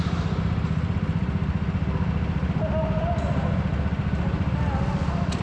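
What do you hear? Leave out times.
Go-kart engine running under steady load while the kart drives a lap, heard as a loud, constant low rumble together with the drive noise.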